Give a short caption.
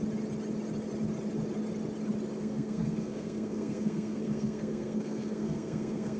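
Steady drone of a small propeller plane's engine and propeller heard inside the cabin in cruise.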